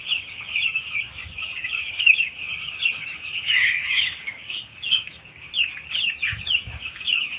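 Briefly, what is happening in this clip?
A flock of nine-day-old broiler chicks peeping, many short high cheeps overlapping without a break.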